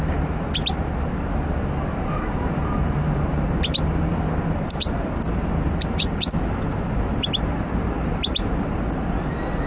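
Caged European goldfinch giving short, high chirping calls, one or two at a time every second or so, over a steady low background hiss.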